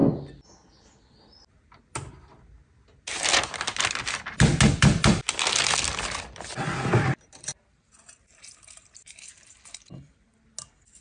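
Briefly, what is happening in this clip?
Food-preparation sounds in a series of short separate clips: thumps, knocks and rustling.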